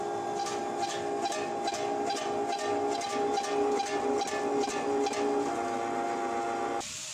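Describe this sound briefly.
MG-569 food dicing machine running while cutting pineapple into 4 mm cubes.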